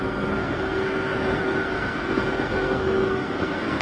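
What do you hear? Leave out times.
Steady hum of a stationary electric commuter train's onboard equipment, two held tones over a noise bed.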